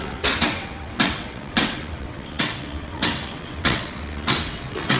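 Footsteps knocking on the deck of a railway foot overbridge, a little under two steps a second, over a low steady rumble.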